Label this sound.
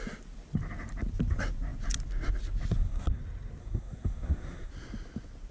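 breathing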